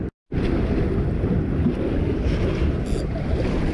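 Wind buffeting the microphone over sea water washing against a concrete breakwater, a steady rushing noise with a brief total dropout near the start.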